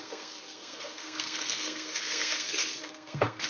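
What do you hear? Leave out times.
Packaging wrapper crinkling and rustling as it is pulled out of a case's mesh pocket and handled.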